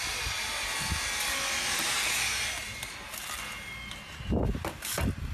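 Construction-site ambience: a steady buzz of machinery, then two heavy low thumps about four and a half seconds in, the first the loudest.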